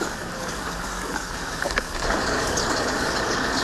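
Steady outdoor background noise with no speech, growing a little louder about halfway through, with a few faint high chirps near the end.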